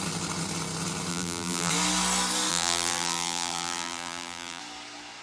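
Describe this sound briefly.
Sixth-generation Camaro drag car running loud and steady on the starting line after its burnout.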